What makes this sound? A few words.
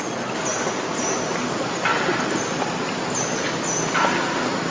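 insect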